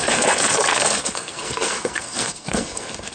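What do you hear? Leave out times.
Two pigs nosing and rooting through wood chips in a plastic feed tray, making irregular clicks and rustling.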